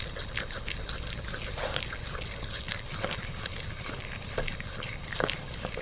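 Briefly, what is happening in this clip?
West Highland white terrier biting and chewing crisp cucumber slices: scattered sharp crunches.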